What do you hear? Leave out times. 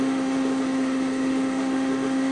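Electric stand mixer running, its beater mixing pancake batter in a stainless steel bowl.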